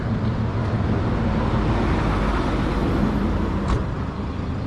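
Road traffic: motor vehicle engines and tyre noise running steadily, swelling a little about halfway through.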